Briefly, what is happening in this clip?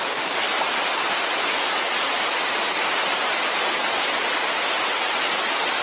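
Steady rain falling, an even, unbroken hiss of water with no separate drops standing out.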